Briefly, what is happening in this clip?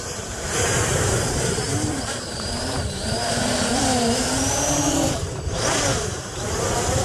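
Tornado Whirlwind 600 V-tail multirotor's electric motors and propellers whining in flight, the pitch rising and falling continually with throttle as it flips and rolls overhead.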